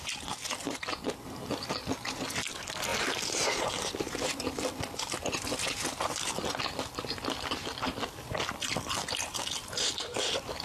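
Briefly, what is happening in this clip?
Close-miked ASMR eating sounds: chewing and crunching bites of a crispy, chili-coated fried chicken drumstick, a steady stream of small crackles and clicks.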